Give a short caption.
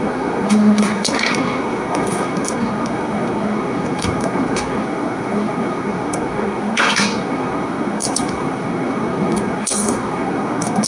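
Hard plastic parts and small metal screws of a Tamiya Mini 4WD kit clicking and tapping as they are handled, fitted and screwed together with a small screwdriver: scattered sharp clicks, some in quick clusters, over a faint steady hum.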